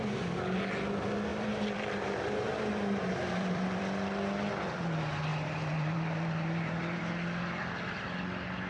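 Pickup trucks' engines at full throttle in a drag race launch. The engine note holds high, drops sharply about four and a half seconds in at an upshift, then climbs again.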